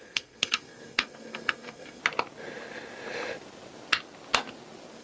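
Sharp, uneven clicks of a socket ratchet and torque wrench tightening the sump-pan bolts on a Honda CBR1000F engine's crankcase, with a short ratcheting rasp about halfway through.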